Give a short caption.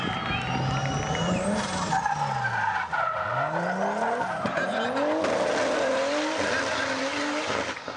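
BMW E36 drift car's engine revving up and down over and over as it slides through the course, with tyres squealing and skidding.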